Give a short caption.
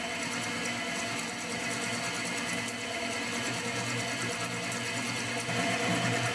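Victor metal lathe running under power while the tool faces the bandsawn end of a metal workpiece.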